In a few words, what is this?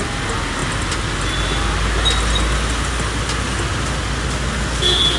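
car engine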